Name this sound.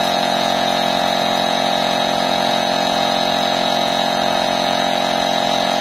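machine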